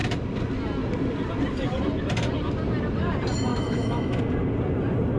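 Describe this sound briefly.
San Francisco cable car running along its tracks, a steady low rumble from the wheels and the cable in its slot, with passengers talking.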